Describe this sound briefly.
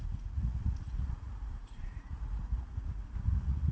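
Low, irregular rumbling on the microphone.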